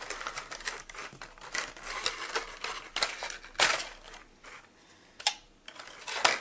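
Stiff clear plastic blister packaging crinkling and clicking as small toy pieces are pulled out of it, with sharper snaps about three and a half seconds in and again near the end.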